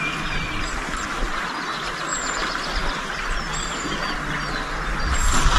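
Mountain river water rushing steadily, with short high bird chirps scattered throughout. A brief click comes right at the start, and low-pitched noise builds up near the end.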